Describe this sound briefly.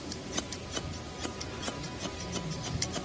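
Thinning shears snipping quickly and repeatedly through a smooth fox terrier's coat, faint, thinning the neck hair so it lies flatter.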